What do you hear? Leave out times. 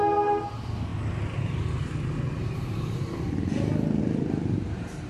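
Street traffic.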